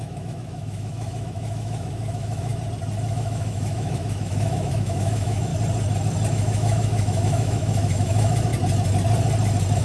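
Carbureted LM7 5.3L LS V8 running steadily on its test stand and gradually growing louder, with popping from exhaust manifold leaks; the manifolds are held on by only two bolts.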